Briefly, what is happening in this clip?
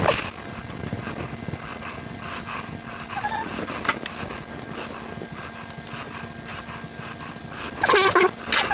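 Fingers working a rubber toothed timing belt into a 3D-printed plastic belt tensioner.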